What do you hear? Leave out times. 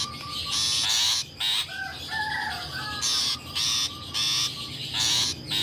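Long-tailed shrike (pentet) calling: a fast, unbroken series of short, harsh, scolding calls.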